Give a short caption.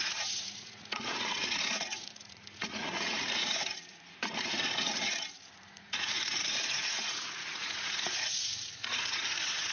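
Gravel raked with a steel rake in repeated strokes, the stones scraping and clinking against the metal and each other.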